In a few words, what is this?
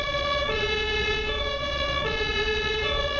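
siren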